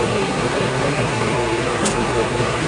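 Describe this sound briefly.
Steady fan-like hum and hiss, with a few faint crisp clicks as a wafer stick is bitten and chewed.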